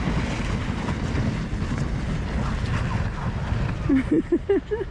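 Steady rushing noise of a small board sliding down snow, with wind on the microphone. About four seconds in come several short, loud shouts.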